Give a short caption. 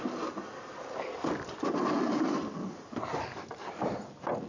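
Welded steel deck frame of square tubing and channel knocking and scraping against a pickup truck's bed as it is loaded.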